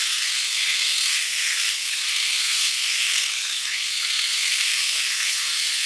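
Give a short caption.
Lego trains running on plastic track: a steady whirring and rattling from their small electric motors and wheels.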